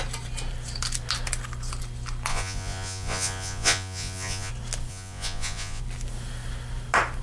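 Hands handling small survival-kit items and packaging: irregular light clicks, taps and crinkling of plastic, with a steady low hum underneath.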